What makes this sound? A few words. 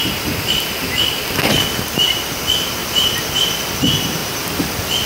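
ambience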